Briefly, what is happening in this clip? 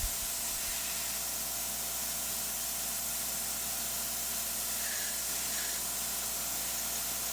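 Steady hiss of a coolant nozzle blowing on a 2/0 taper-pin reamer cutting through an AR15 gas block in a milling machine, over the low hum of the spindle motor.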